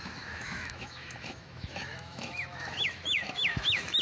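A bird calling a rapid series of sharp notes that each drop steeply in pitch, about three a second, starting a little past halfway through and forming the loudest sound; faint clicks come before it.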